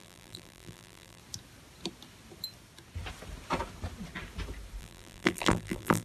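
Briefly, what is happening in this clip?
Scattered small clicks and taps of hands and needle-nose pliers working push-on terminal adaptors on the terminals of a small sealed battery.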